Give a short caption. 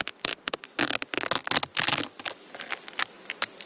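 Honeybees buzzing around an opened hive, overlaid for most of the stretch by dense crackling and crinkling as the foil-faced cover is peeled back off the comb-filled box.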